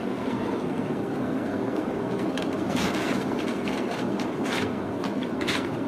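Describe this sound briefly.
Kittens' claws scratching and scrabbling at a fabric pop-up pet tent: a few short, scratchy rustles.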